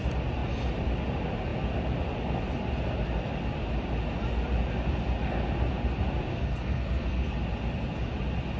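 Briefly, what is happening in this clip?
Steady running rumble inside a moving commuter train as it travels along the track.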